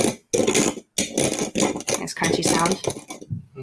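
Rim of a ceramic mug twisted and pressed into coarse turbinado sugar on a ceramic saucer: about six short gritty scrapes and crunches, ceramic grinding on sugar grains, as a sugar rim is made.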